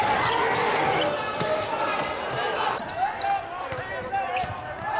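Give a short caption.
A basketball bouncing on a hardwood gym floor with short sharp knocks, over the voices of a crowd talking and shouting in a large gym.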